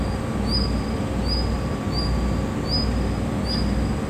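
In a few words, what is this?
train engine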